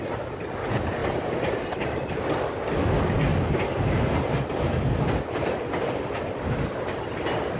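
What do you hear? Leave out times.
Freight train of enclosed autorack cars rolling past: a steady rumble of steel wheels on rail, with frequent clicks and clacks as the wheels cross the rail joints.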